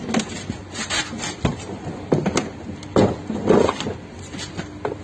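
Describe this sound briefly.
Hands handling a Seat Leon door's wiring harness and plastic trim.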